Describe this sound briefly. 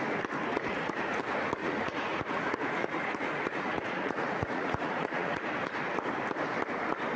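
Steady applause: many people clapping at once for the whole stretch.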